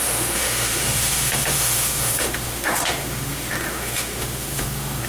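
Marker drawn along corrugated plastic board, a faint scratchy hiss lasting about three seconds, followed by a few light clicks and knocks of the wooden template and board being handled.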